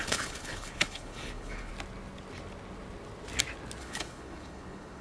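Dog nosing and pawing at dry forest-floor litter: faint rustling with a few short sharp clicks or scratches.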